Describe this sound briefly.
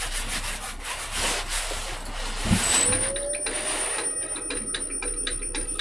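Fast, even ticking throughout.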